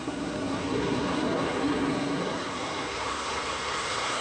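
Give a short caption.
CSX freight train's diesel locomotive sounding its horn for a grade crossing: four blasts.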